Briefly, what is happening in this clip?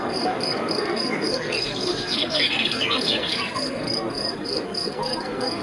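Crickets chirping in a steady, rapid high-pitched pulse.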